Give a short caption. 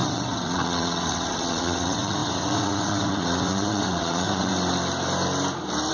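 Suzuki Samurai's engine running at low revs while rock crawling, the revs rising and falling over and over as the throttle is worked over the rocks.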